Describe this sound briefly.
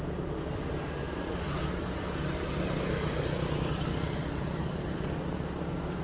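Motorcycle engine running steadily while riding along a street, with wind and road noise over the microphone.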